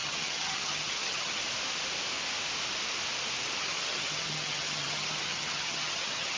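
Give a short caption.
Indoor waterfall: a sheet of water cascading down a four-storey wall into the pool below, a steady even hiss.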